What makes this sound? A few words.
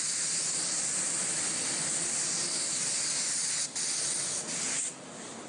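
spray gun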